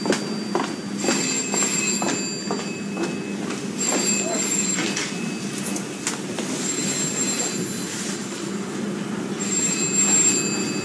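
A telephone bell ringing in the background in separate rings, each a second or two long and about three seconds apart, four times. Footsteps and a few small knocks sound between the rings.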